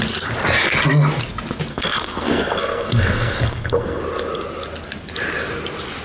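Close-miked wet eating sounds: a lime squeezed over a fish taco, then mouth smacks and chewing of cheese-sauced fries, with a few sharp clicks scattered through.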